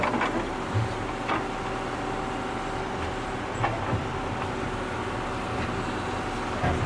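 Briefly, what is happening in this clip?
Tractor engine running steadily while digging, with occasional sharp knocks and clanks from the digging gear.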